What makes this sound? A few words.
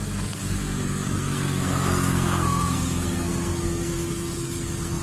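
vehicle engine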